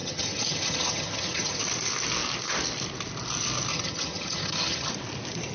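Thin plastic shrink-wrap on a DVD case crinkling and tearing as it is peeled off by hand, with scattered sharp crackles; the loudest is about two and a half seconds in.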